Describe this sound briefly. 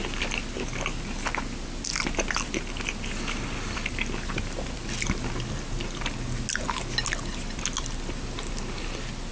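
Close-miked eating.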